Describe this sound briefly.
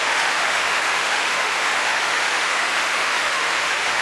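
Steady applause from a large audience.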